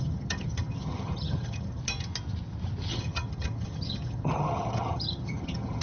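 Small metal clicks and clinks of brake pad abutment clips being fitted by hand into a disc brake caliper bracket, with a sharp click about one and a half seconds in and a quick run of clicks near the end.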